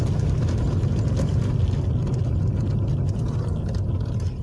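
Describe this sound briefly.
Car being driven, heard from inside the cabin.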